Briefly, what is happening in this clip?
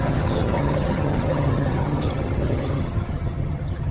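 Hand-eating from metal plates: fingers mixing rice and curry.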